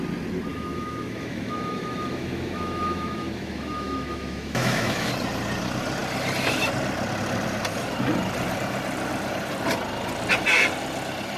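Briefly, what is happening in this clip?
Caterpillar telehandler's diesel engine running steadily.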